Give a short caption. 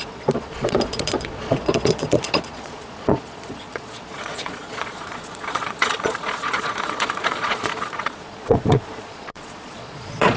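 Millers Falls No. 118 two-speed breast drill cranked by hand, its gears turning as the twist bit cuts into a block of wood. Scattered light clicks and knocks come first.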